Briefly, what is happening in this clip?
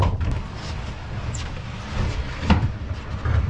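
Repeated irregular knocks, bumps and scrapes of a heavy wooden dresser being shifted across the wooden floor of a box truck's cargo area and onto a hand truck, over a low rumble.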